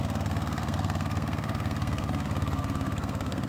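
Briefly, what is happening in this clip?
Vikyno RV 125-2 two-wheel tractor's single-cylinder diesel engine running steadily while the tractor works through a flooded paddy field.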